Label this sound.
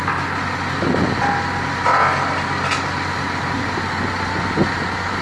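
drilling rig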